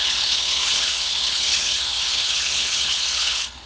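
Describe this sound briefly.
Small air-powered disc sander grinding along the edge of a curved wooden boat frame, running steadily with a high hissing sound.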